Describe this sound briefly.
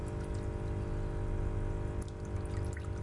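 Small splashes, drips and trickling of water as a hand works a crayfish about in a shallow tub, over a steady machine hum that runs throughout.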